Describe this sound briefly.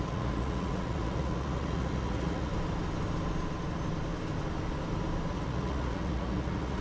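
Tractor-trailer tanker truck driving, heard from inside the cab: a steady diesel engine drone with road and tyre noise.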